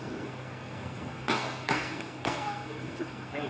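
Three sharp smacks in quick succession, about half a second apart, over a steady low hum.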